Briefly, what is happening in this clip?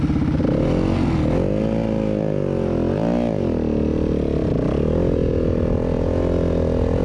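Yamaha WR250F dirt bike's four-stroke single-cylinder engine running on the trail, the revs rising and falling over and over as the rider works the throttle and gears.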